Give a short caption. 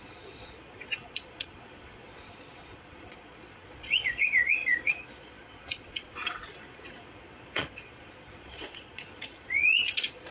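Young wild white-rumped shama (murai batu) giving taunting calls.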